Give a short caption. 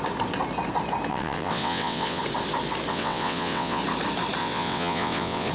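A 1.5-scale live-steam Little Engines ALCO Northern running past with its train of riding cars. Its steam hisses.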